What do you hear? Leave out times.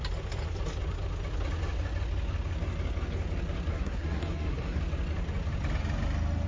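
UTB U445 DT tractor's diesel engine idling steadily with its muffler fitted, heard from the cab.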